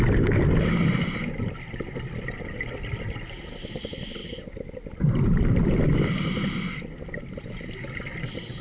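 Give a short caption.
Scuba diver's exhalations through a regulator heard underwater.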